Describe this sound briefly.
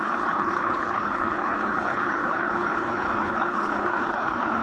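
Lagun knee mill's spindle, fitted with a Cat 40 tool holder and end mill, running free and spinning true.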